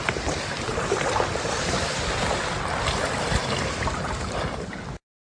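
Steady rushing outdoor noise with a few faint knocks, cut off abruptly about five seconds in.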